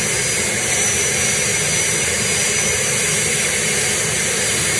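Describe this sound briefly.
Turbomeca Turmo III C6 turboshaft engine running in a race boat, a steady hissing rush with a high turbine whine.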